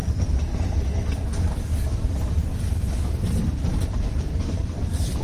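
Metre-gauge passenger train running out of a station, heard from an open coach doorway: a steady low rumble of the coach and wheels on the track, with a few faint clicks.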